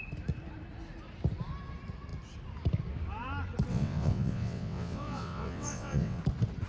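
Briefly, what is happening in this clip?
Footballs being kicked and struck on an artificial-turf pitch: sharp thuds at irregular intervals.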